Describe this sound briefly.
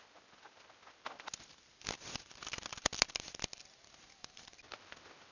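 Handling noise from the camera being picked up and repositioned.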